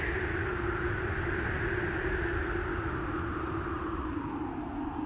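Storm wind howling: a steady rush of noise with a whistle that slides down in pitch over about five seconds and then begins to rise again, over a low steady drone.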